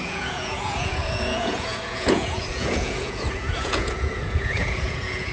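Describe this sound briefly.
Electric RC touring cars running on a track, their motor whine rising and falling as the drivers work the throttle.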